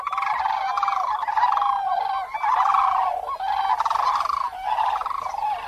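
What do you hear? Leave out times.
A flock of cranes calling: many loud trumpeting calls overlapping without pause, with a few brief sudden breaks where the recording cuts.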